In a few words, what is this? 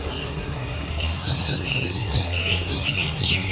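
birds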